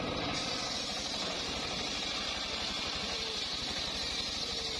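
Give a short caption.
Homemade engine-driven circular sawmill running steadily while its large blade rips lengthwise through a mahogany log. The cutting noise shifts several times as the blade's load changes.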